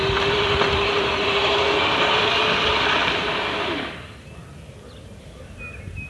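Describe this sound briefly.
Custom 12-volt Power Wheels Jeep on a 24-volt boost, its electric drive motors whining and plastic wheels grinding on asphalt as it spins in circles.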